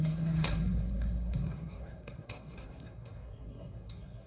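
A metal ladle scraping and clinking against a metal cooking pot and steel plates as curry is served, with a few sharp clinks. A low steady hum runs under the first couple of seconds, then fades.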